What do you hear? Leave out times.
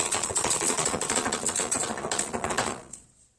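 Metal spatulas chopping and scraping an ice cream base on a frozen steel cold plate, in rapid clicking strokes.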